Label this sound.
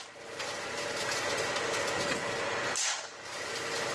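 block making machine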